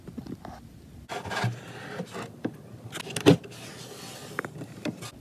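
Handling sounds as a plywood flip-up wall desk is folded down: faint rubbing and scraping of wood, a few light clicks, and one louder knock about three seconds in.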